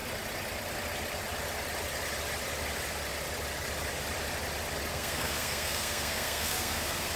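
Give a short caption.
Scania R tractor unit's diesel engine idling steadily.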